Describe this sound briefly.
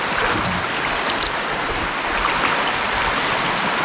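Fast river water rushing through a riffle around a wooden drift boat, a steady rushing hiss with gusts of wind buffeting the microphone.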